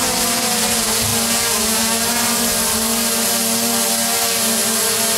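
DJI Mini 3 Pro drone hovering close by, its propellers giving a steady buzz of several held tones over a soft hiss. At this range it reads about 60 to 61 dBA on a sound meter.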